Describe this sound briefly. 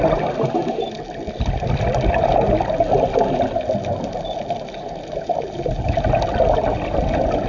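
Scuba regulator exhaust bubbles heard underwater.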